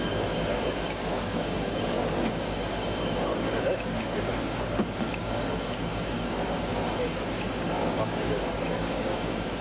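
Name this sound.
turboprop engine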